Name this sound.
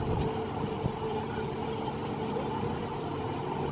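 boat motor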